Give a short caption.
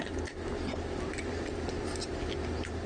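Scattered sharp clicks and small scrapes of a suction cup and plastic pry pick working at the edge of a Realme C15's cracked display, which is still stiff and not yet coming free.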